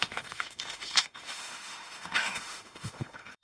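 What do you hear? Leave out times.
Packaging being unpacked: irregular rustling and crinkling with many small clicks and taps as the box is opened and its contents taken out.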